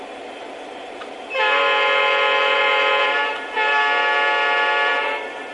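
Lionel Legacy SD70ACE model locomotive's onboard sound system: a steady recorded diesel engine hum, then two long blasts of its recorded Nathan P5 multi-chime horn, the usual two-blast signal before a diesel moves off.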